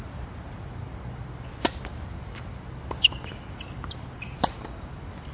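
Tennis rally on a hard court: a few sharp pocks of the ball off racket strings and court surface, the loudest about 1.5, 3.2 and 4.4 seconds in, over a steady low rumble.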